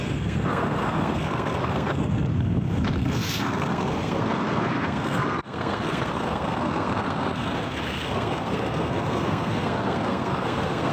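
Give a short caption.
Steady rush of wind on the microphone of a phone carried on a moving motorcycle, with road and engine noise beneath.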